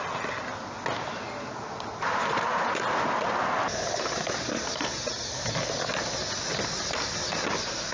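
Skateboards on concrete: wheels rolling, with repeated sharp clacks of boards popping and landing. There is a louder rough stretch from about one and a half to three and a half seconds in.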